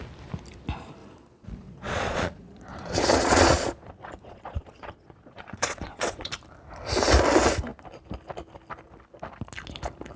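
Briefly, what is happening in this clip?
Close-miked eating of spicy stir-fried noodles and kimchi.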